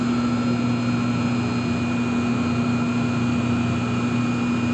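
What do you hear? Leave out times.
Large chiller plant machinery running with a loud, steady low hum that holds one pitch.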